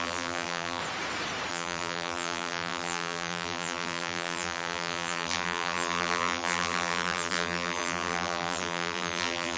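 Dense, steady rushing noise from layered spring-garden field recordings, with short, high, falling chirps scattered through it.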